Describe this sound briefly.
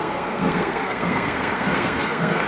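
HR1 steam locomotive rolling slowly toward the listener, with a regular low beat over steady rumble and hiss.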